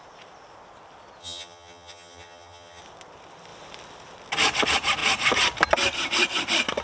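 Hand saw cutting through wood: a quick run of rapid rasping strokes that starts abruptly about four and a half seconds in and lasts roughly two and a half seconds, after a stretch of faint background.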